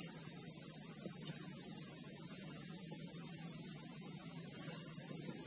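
Steady high-pitched insect drone, with a few sharp knocks near the end.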